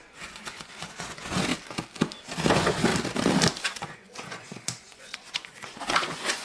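Box cutter slitting the packing tape on a large cardboard box, with scraping and rustling of the cardboard; the loudest stretch is about one and a half to three and a half seconds in, and near the end a flap is pulled open.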